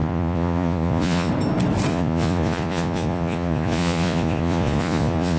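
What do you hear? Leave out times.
Metal rolling pizza cutter scraping and crunching through a charred crust on a wooden board, a run of short scrapes and clicks over a steady low hum.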